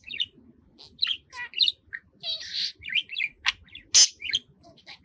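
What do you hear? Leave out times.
Male blue budgerigar warbling: a fast, continuous chatter of chirps, short whistles and sharp clicks.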